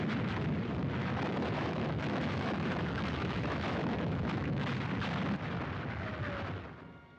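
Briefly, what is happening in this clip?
Massed British artillery barrage: many guns firing and shells bursting in a dense, unbroken din, with a few falling whistles heard in it.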